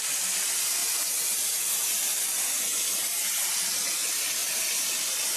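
Waterfall pouring and splashing onto rocks close to the microphone: a steady rush of falling water.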